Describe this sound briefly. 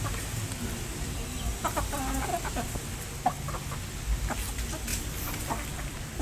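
Young Bangkok-type chickens, about four months old, making short soft clucks now and then, with scattered sharp clicks over a low rumble.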